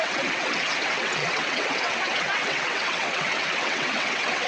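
Shallow river water rushing steadily, an even unbroken wash of flowing water.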